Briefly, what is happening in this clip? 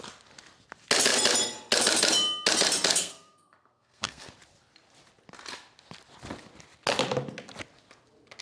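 WE Glock 17 Gen5 gas-blowback airsoft pistol in a SLONG carbine conversion kit, firing.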